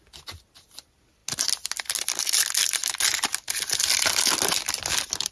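Wrapper of a Donruss basketball trading card pack being torn open and crinkled: a dense crackling run of about four seconds starting a second in, after a few light ticks.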